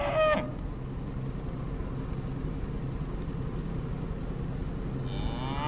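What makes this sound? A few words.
cow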